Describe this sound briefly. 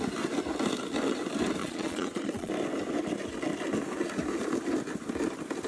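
A sled being pulled by a rope across packed snow, its base scraping with a continuous rough rumble.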